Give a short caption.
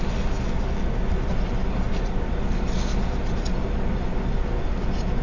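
Reformed gym chalk discs being crushed and crumbled by hand: dry crunching and crackling as the chalk breaks and the powder is squeezed.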